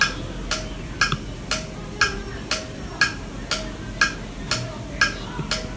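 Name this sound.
relay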